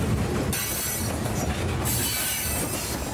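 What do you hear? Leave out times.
Loaded cement hopper cars rolling past at close range: a steady rumble of steel wheels on rail with clickety-clack over the joints. High-pitched wheel squeal comes and goes several times.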